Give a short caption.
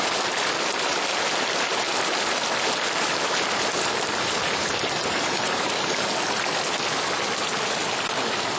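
Steam jetting from a volcanic fumarole.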